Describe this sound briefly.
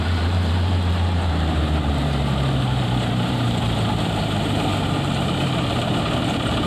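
Tractor-powered combine harvester at work in wheat: the John Deere 5310 tractor's diesel engine runs with a loud, steady low drone, mixed with the noise of the belt-driven header and threshing works.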